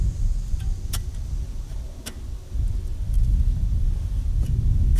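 A shovel chopping into dirt and tree roots in a stump hole: three sharp strikes, the last near the end, over a steady low rumble.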